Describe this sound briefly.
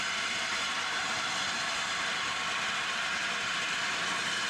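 Steady, loud hiss of steam from the BR Standard Class 8 Pacific No. 71000 'Duke of Gloucester'.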